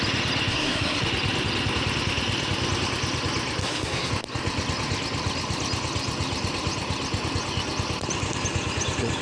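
An engine running steadily with a fast, even pulse, broken by two sharp clicks about four and a half and eight and a half seconds in.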